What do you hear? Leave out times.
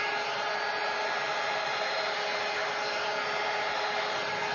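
Handheld heat gun running steadily, a blowing hiss with a motor whine, aimed over wet epoxy resin to push the white pigment into frothy wave lacing.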